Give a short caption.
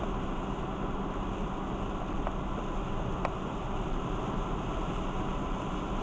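Steady road noise inside a car's cabin on a rain-soaked freeway: tyres hissing on wet pavement over a constant low drone.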